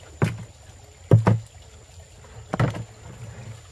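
Hollow knocks and thumps from a plastic jerrycan being pressed and settled into place among rocks, about four or five sharp strikes, two of them close together in the middle.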